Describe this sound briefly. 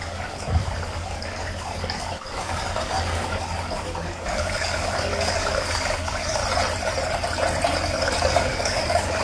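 Small cement tiered tabletop fountain running: several thin streams falling from spouts into stone bowls and a pebble basin, trickling and splashing steadily.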